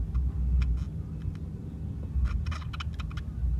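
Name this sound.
budgerigar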